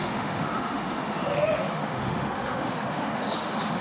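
Birds chirping in short, high twitters, with a few quick downward-sweeping notes near the end, over steady low background noise.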